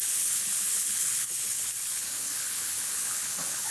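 Diced onion, celery and bell pepper sizzling in hot butter in a stainless steel skillet as they are stirred, just after going into the pan. A steady, bright hiss.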